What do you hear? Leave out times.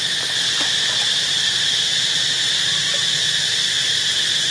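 Steady high-pitched drone of insects.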